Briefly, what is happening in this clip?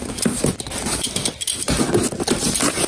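Handling noise: irregular taps, knocks and rustles as a box of new replacement parts, including a wire harness, is opened and the parts are taken out.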